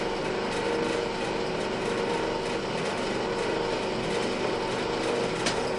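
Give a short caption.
Scattered metal knocks and clicks as parts are handled and clamped in a drill-press vise, two of them sharp and loud.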